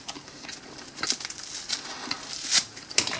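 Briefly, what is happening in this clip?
Crusty baguette being chewed and torn apart by hand.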